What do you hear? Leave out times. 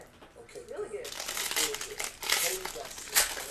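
Foil wrapper of a Topps Tier One baseball card pack crinkling in several bursts as it is handled and opened by hand and the cards are slid out.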